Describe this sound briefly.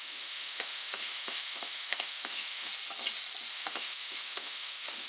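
Onions, cumin seeds and ginger-garlic paste sizzling in hot oil in a wok, with a steady hiss of frying.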